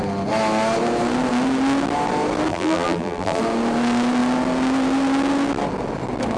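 Car engine heard from inside the cabin during hard track driving, its pitch climbing steadily under acceleration and dropping sharply twice as the revs fall at a gear change or lift-off, over steady road and wind noise.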